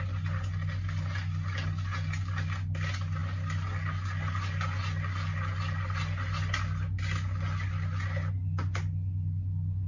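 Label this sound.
pouring liquid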